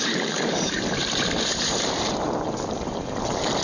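A hooked salmon thrashing and splashing in shallow river water as it is drawn in to the gravel bank on a taut line, with wind buffeting the microphone.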